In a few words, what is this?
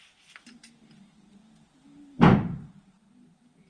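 knock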